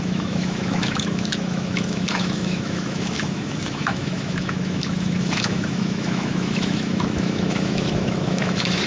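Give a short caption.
Steady drone of a boat's engine underway, with water splashing and slapping against the hull now and then.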